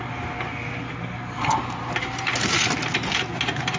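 Small metallic clinks and rattles from hands fitting a fuel pump assembly and its hold-down screws into the tank opening, starting about one and a half seconds in.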